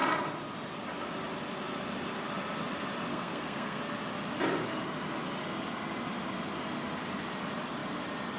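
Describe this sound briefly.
Heavy engine of a truck-mounted crane running steadily as the crane lowers a load of big sandbags, with a few sharp knocks scattered through.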